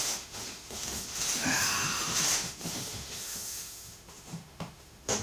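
Plastic mailer bag rustling and crinkling as a cardboard box is pulled out of it and set down, with a sharp tap near the end.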